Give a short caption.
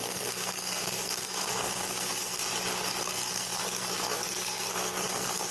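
AC stick welding arc from a Lincoln Electric buzzbox welder running a 1/8-inch 6011 rod at 115 amps.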